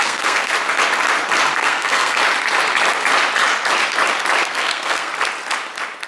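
Audience applauding, many hands clapping, fading out near the end.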